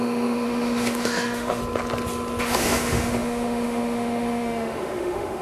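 Planar portable diesel heater running its startup sequence: the blower fan hums at a steady pitch, then winds down with a falling pitch about five seconds in. A few clicks and a brief hiss come in the first half.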